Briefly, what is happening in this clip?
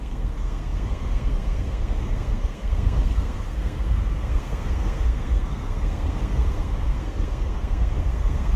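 Strong hurricane wind, gusting at an estimated 40 to 50 mph, buffeting the microphone as a heavy low rumble that rises and falls, with choppy water in the background.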